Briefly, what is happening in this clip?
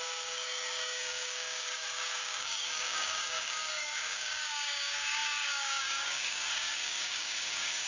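Warco Super Mini Lathe running steadily, its tool turning a small brass part held in the chuck, with several steady whining tones over a high hiss.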